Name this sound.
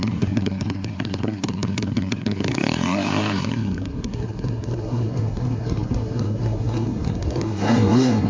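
motorcycle engine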